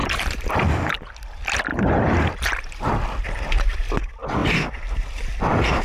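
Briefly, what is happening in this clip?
Paddle strokes and water splashing around a stand-up paddleboard, heard close to the water.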